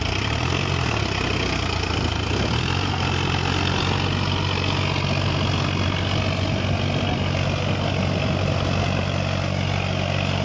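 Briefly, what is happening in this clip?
Solis tractor's diesel engine running steadily under load as it drags cage wheels and a leveller through paddy-field mud.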